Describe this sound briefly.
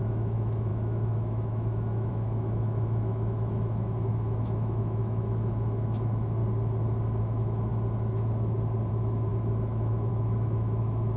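Steady cabin drone of an Airbus A330-300 in flight, heard at a window seat beside the wing: a loud, low, even hum from its Rolls-Royce Trent 700 engines and the airflow, with a few faint ticks.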